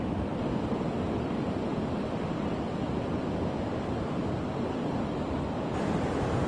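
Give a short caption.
Steady rushing of nearby river rapids and choppy lake water, mixed with wind on the microphone.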